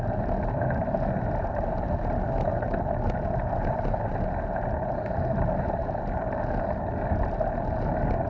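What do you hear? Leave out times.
Steady rushing noise of a bicycle ride on a wet concrete road: wind and tyre noise, with no distinct events.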